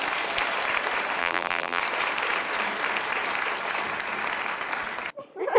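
Audience applauding steadily. The clapping cuts off abruptly near the end, and voices begin.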